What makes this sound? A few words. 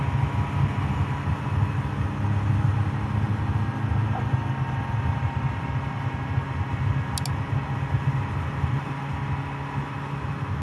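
motorcycle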